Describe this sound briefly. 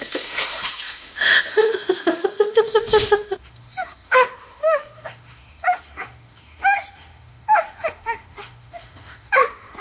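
Domestic cats meowing and yowling.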